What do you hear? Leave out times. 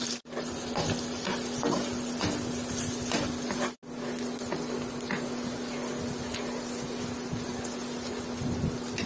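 Chopped onion frying in a non-stick pan, sizzling, with a spatula stirring and tapping against the pan.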